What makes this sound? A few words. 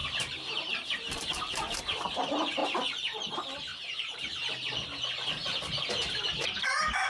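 rooster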